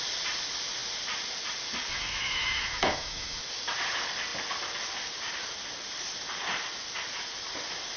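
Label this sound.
snake hook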